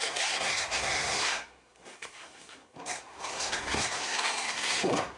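Marble slab scraping as it is pushed over a rough wooden log, in two long shoves: one of about a second and a half at the start, then a longer one from about three seconds in.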